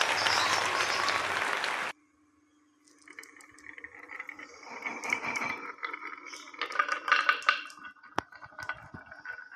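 A loud, dense rushing noise for about two seconds that cuts off suddenly. After a short pause, glass marbles roll down a wooden zigzag marble track, clicking and clinking against each other and the wood in quick irregular strings.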